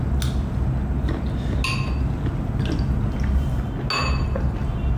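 Metal spoons clinking against ceramic soup bowls during a meal, about three light clinks with a short ring, the loudest about four seconds in.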